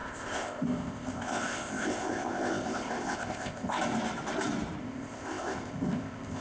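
Truck engine running steadily, with a few short knocks about one and a half, four and nearly four and a half seconds in.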